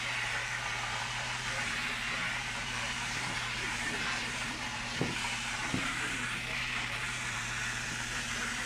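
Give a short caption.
Upholstery extraction cleaner running: the wand sprays and sucks water through the sofa fabric with a steady rushing hiss over a low motor hum, swelling slightly now and then.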